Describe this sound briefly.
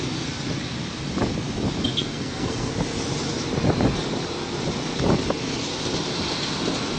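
Motorcycle taxi on the move: wind rushes over the microphone in a few gusts on top of the motorcycle's running engine and the surrounding road traffic.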